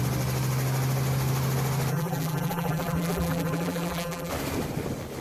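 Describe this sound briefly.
Small two-bladed helicopter running on the pad with a steady engine and rotor hum.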